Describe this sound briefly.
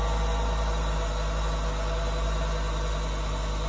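Volvo C30's engine idling steadily, a low even hum.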